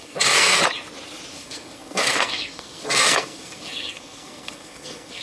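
Work at a home sewing machine on a seam: three short rustling bursts, with faint clicking between them.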